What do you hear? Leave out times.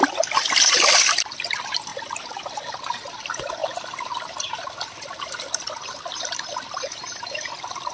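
Water splashing and trickling as fish steaks are rinsed by hand in a clay pot.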